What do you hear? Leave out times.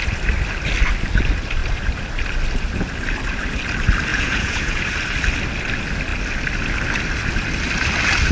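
Water rushing and splashing along the wooden hull of a small sailing trimaran under way, with a low rumble underneath.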